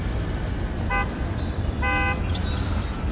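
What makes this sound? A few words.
street traffic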